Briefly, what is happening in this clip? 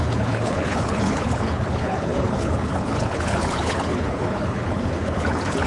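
Boat outboard motor idling at the dock, a steady low hum, with a few brief knocks now and then.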